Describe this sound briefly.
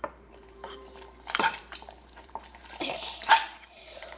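Metal spoon stirring thick slime in a bowl, with irregular clinks and scrapes of the spoon against the bowl's rim and sides.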